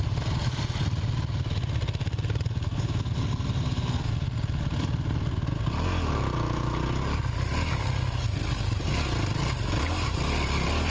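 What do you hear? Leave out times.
Dirt bike engine running under way on a rough trail, recorded on board, with the throttle rising and falling and a heavy low rumble.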